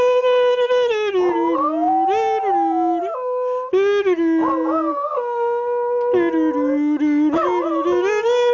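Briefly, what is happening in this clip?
Jack Russell terrier howling in several long, drawn-out howls that step and glide up and down in pitch, with only brief breaks.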